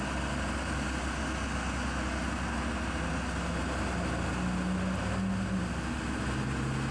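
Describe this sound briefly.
Road traffic noise over a steady low engine hum, with vehicles passing.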